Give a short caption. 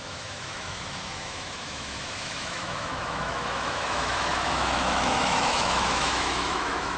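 A car passing on a wet road.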